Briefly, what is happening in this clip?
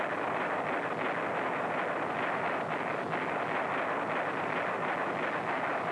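A steady, loud rushing roar that goes on without pause and has no separate blasts or impacts.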